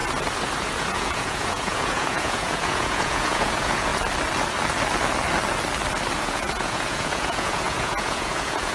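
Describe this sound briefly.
Heavy monsoon rain falling steadily as a dense, even hiss.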